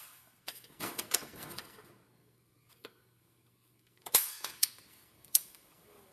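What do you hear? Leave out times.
Back door being unlatched and opened.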